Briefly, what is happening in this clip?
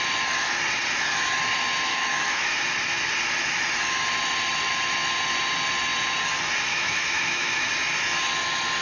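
Handheld heat gun running steadily, blowing hot air to dry a drop of ink. A constant whine from its fan motor sits over the rush of air.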